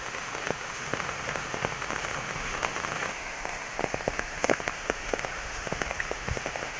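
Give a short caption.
Steady typhoon rain falling, with a dense, constant scatter of sharp individual drop hits close by.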